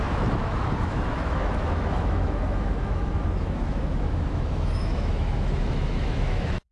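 Steady city traffic noise heard from an open carriage moving in traffic, with a heavy low rumble throughout. The sound cuts out for a moment near the end.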